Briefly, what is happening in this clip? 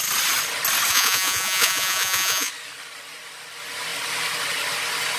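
Electric hammer drill chiseling out the concrete bathroom floor under a washbasin in repeated bursts with short pauses, breaking through to reach the leaking water pipe.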